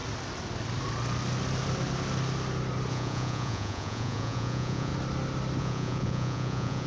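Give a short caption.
Road vehicle engines running while driving through floodwater, over a steady hiss of water spray.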